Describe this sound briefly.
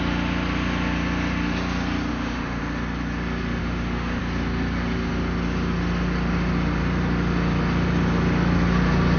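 Cub Cadet 3X 30 HD snow blower engine running steadily under load while clearing and throwing snow.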